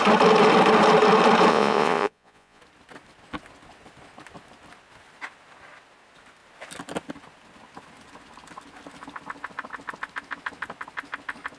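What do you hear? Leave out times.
Experimental 50cc two-stroke engine on its first test-fire, running in bursts. It runs steadily.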